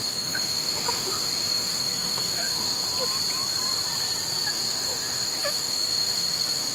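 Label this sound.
chicken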